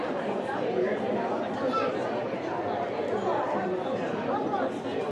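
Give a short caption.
Indistinct chatter of many people talking at once, a steady babble with no single voice standing out.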